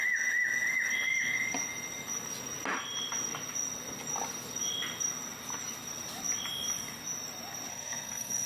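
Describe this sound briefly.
Metal clicks and snaps of a Victorinox Rescue Tool's folding implements being worked open and shut, with a few sharp louder snaps as parts lock or spring closed.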